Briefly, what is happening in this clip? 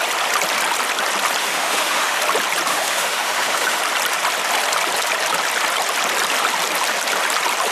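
River water rushing over rocks through a small rapid: a steady, even splashing hiss with no deep rumble.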